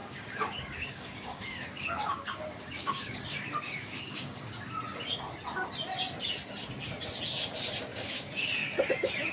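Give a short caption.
Aseel hen clucking now and then, with short scratchy clicks and rustles of dry compost, twigs and straw.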